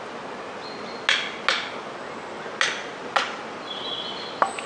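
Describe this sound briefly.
Sharp wooden knocks of a baton striking a blade driven into a linden wood billet on a chopping block, splitting the spoon blank.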